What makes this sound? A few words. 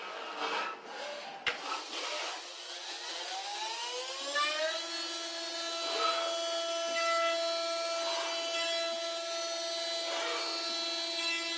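CNC mill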